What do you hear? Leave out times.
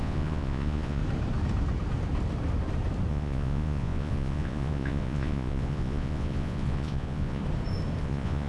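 Wind buffeting the microphone: a steady low rumble that rises and falls.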